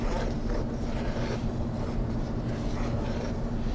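A flat wooden stick stirring liquid dye in a tray: a series of short swishing strokes through the water, over a steady low hum.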